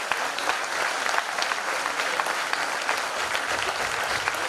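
Audience applauding steadily, many hands clapping at a constant level.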